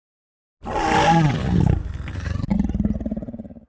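A deep, roar-like sound that starts about a second in, turns into a rapid pulsing growl in its second half, and cuts off sharply just before the end.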